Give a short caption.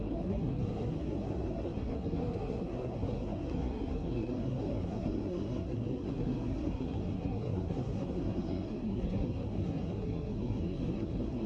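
A vehicle on the move: steady, loud road and engine noise that holds an even level throughout.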